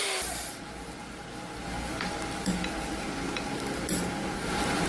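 Electric hand mixer's motor whine falling in pitch as it is turned down to low speed. It then runs quietly while the beaters whip egg foam, with a few clicks of the metal beaters against the glass bowl, the sharpest about three and a half seconds in. The sound cuts off just before the end.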